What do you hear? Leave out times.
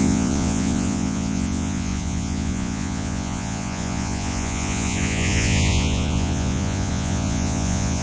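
Heavy diesel truck engines running steadily at low revs.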